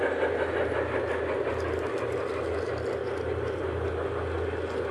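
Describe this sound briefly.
G-scale garden railway trains running on outdoor track, a steady mechanical running noise of model wheels and motors.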